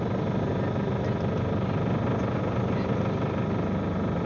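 The engine of a Thai long-tail boat running steadily under way, loud and close.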